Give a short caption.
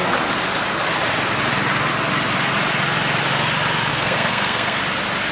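Road traffic ambience.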